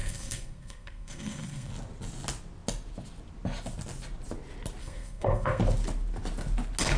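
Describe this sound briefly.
Plastic shrink-wrap film being torn and peeled off a cardboard box, crinkling.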